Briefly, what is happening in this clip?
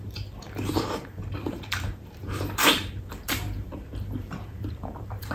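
Close-up mouth sounds of eating a ripe mango held in the hands: wet biting, sucking and chewing of the soft flesh off the skin, in irregular bursts.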